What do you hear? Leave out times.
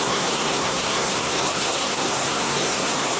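Steady rain, an even hiss of falling drops with a few individual drops ticking now and then.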